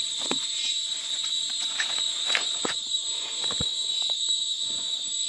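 Insects keep up a steady high-pitched drone, while a cloth bag tied with cord is untied and opened, with faint rustles and small clicks of the fabric and cord being handled.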